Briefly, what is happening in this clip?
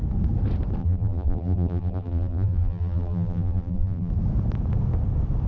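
Wind buffeting the microphone of a camera moving fast down a snowy slope, a steady low rumble, with occasional short hissing scrapes of edges on the snow.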